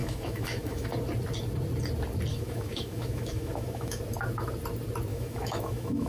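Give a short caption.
Close-miked mouth sounds of a person chewing with her mouth closed: scattered soft wet clicks and smacks over a low steady hum.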